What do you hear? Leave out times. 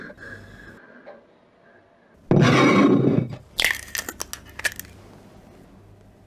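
Eggshell being cracked and an egg handled.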